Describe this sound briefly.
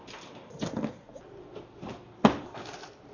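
A knife slitting packing tape along a cardboard box.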